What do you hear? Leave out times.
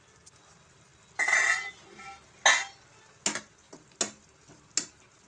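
A metal spatula stirs cooked cluster beans in a kadhai, knocking and scraping against the pan.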